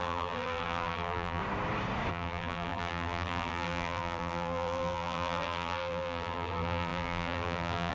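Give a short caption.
Car burnouts: engines revving hard and tyres spinning and squealing, with a crowd's voices.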